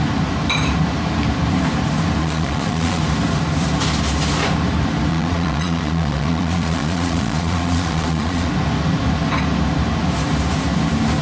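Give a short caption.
Light clicks and knocks of things being moved about inside an open refrigerator, over a steady low hum.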